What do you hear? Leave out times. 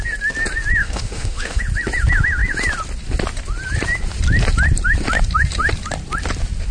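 Footsteps crunching through dry grass and brush, with a clear whistling over them.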